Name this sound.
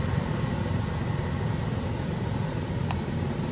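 vehicle engine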